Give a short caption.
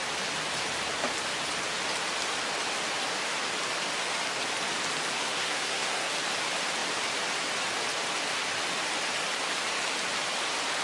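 Steady rain falling on forest foliage.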